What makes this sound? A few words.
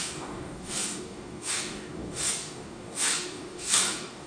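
broom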